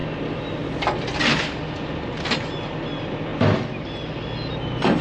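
Slow footsteps over grass, one short scuff about every second, over a low steady engine hum, with faint high bird chirps.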